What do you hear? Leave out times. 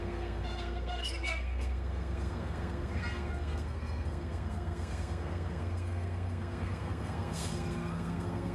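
Sounder commuter train of bilevel coaches hauled by an EMD F59PHI diesel locomotive, rolling slowly past along the platform with a steady low diesel rumble.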